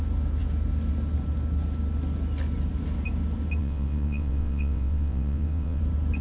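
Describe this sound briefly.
Steady low machinery drone, as of a ship's engines or generators.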